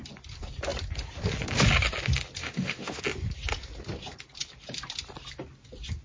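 Irregular rustling and crackling with soft low thumps: handling and wind noise on a hand-held phone's microphone.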